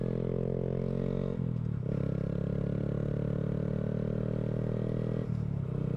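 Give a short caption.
2020 Honda Grom's 125 cc single-cylinder four-stroke engine running as the bike is ridden along a road.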